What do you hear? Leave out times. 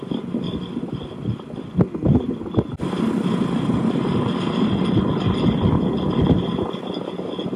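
Outdoor condensing unit of a central air conditioner starting up and running.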